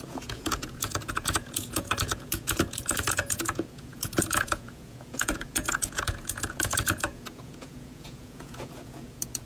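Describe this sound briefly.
Typing on a computer keyboard.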